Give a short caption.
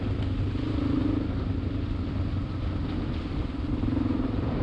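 Vehicle engine running at fairly steady revs while driving a rough track, the pitch rising and falling a little, with scattered knocks and rattles.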